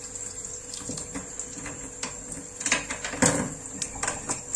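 Knife working inside a gutted fish on a board, cutting out the swim bladder. Scattered small clicks and wet scrapes, with a couple of louder knocks past the middle.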